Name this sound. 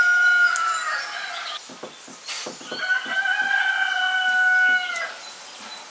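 rooster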